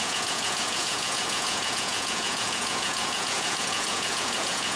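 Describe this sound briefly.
Automatic snack bar feeder and packing machine running at speed, its belt conveyors carrying chocolate bars: a steady, dense mechanical clatter with a faint high whine.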